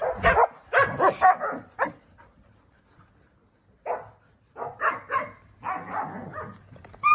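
Standard poodles barking in a quick run of short barks, falling quiet for about two seconds, then barking again, with a short high rising whine near the end.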